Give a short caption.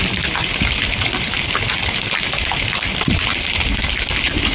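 Light rain in a forest: many faint, irregular ticks of drops falling on leaves, over a soft hiss.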